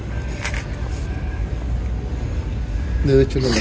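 Shopping cart rolling across a store floor, a low steady rumble with a few faint clicks. A man's voice starts near the end.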